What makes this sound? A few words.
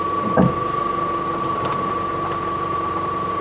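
machine hum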